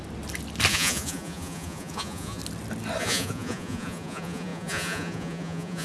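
Ice and water dumped from a bucket over a person's head: a short splash about a second in, then two fainter rushes a few seconds later.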